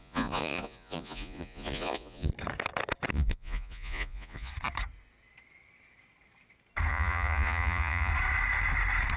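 Knocks and rattles of the RC car and its camera being handled and set down, then a short lull. About six and a half seconds in, the RC car's motor starts abruptly and runs steadily as the car drives off, a high whine over a low rumble.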